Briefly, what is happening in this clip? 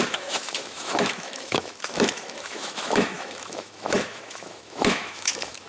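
Mini parang chopping into a frozen ash log about 10–11 cm thick.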